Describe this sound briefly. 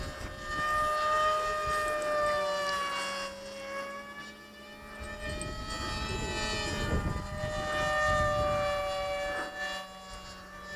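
Electric motors and propellers of radio-controlled model planes whining in flight, the pitch drifting slowly up and down as they fly around. Wind buffets the microphone now and then.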